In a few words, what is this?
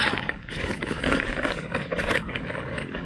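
scraping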